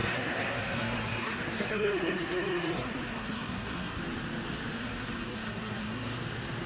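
Seoul Line 7 first-batch 7000-series train's GEC Alstom GTO inverter whining down in pitch as it brakes into the station. The whine fades out about three seconds in, leaving a steady low hum and running noise as the train creeps to a stop.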